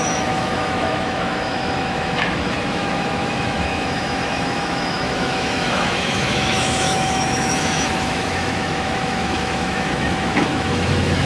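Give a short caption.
Holztek Tectra 328 CNC panel saw running.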